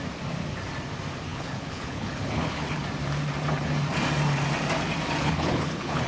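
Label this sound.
truck engine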